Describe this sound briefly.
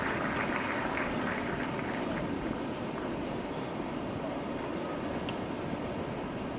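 Steady background ambience with a low murmur of distant voices, and no distinct sound event.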